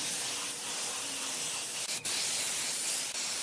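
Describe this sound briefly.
Compressed air hissing from a hand-held air gun on a coiled air hose, in long blasts with a few brief breaks.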